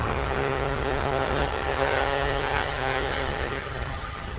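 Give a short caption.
City street traffic rumble.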